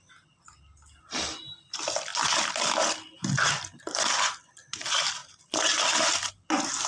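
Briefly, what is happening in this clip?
A spoon stirring and mashing boiled potato chaat in a stainless steel bowl.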